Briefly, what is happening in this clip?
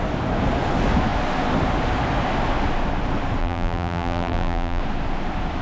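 Steady rush of water and an inflatable tube sliding down a water coaster flume, heard from the rider's seat, with wind buffeting the microphone.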